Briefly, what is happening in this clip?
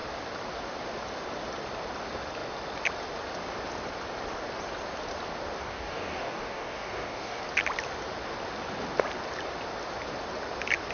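Trout splashing as they take feed at the pond surface.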